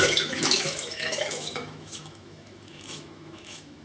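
Tap water running into a bathroom sink, dying away about two seconds in. Then a few faint short scrapes as the stainless steel double-edge safety razor is drawn over lathered stubble.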